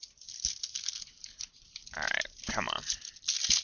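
Trading cards being handled and a plastic card-pack wrapper crinkling, with a louder rip near the end as the pack is torn open.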